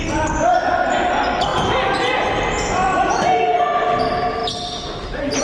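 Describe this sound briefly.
Sounds of an indoor basketball game: a ball bouncing on a wooden gym floor, with players' voices throughout.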